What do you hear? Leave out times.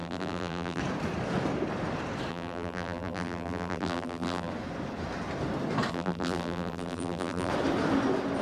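Autorack freight cars rolling past on a spur track: a steady rumble of steel wheels on rail, with irregular sharp knocks throughout.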